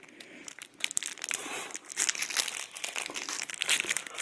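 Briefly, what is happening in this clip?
Clear plastic wrapper of an individually wrapped snack cake crinkling and crackling as hands work at tearing it open; the wrapping is hard to get off.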